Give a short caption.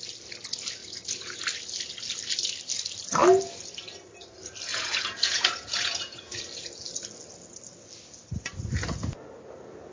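Water dripping and trickling off a freshly washed raw whole chicken as it is handled and set into a plastic colander, with small wet clicks and splashes.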